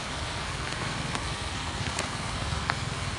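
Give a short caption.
Steady rain falling on a pond, an even hiss of rain on the water's surface with scattered individual drop splats.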